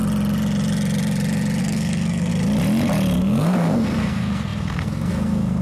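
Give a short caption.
Twin-turbo flat-six engine of a Porsche 996 Turbo race car running steadily.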